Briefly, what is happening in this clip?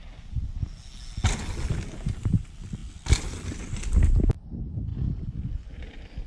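Mountain bikes riding through dirt jumps, tyres rolling on packed dirt with several sharp knocks from landings, under a heavy low rumble.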